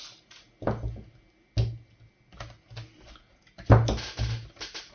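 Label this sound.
electric screwdriver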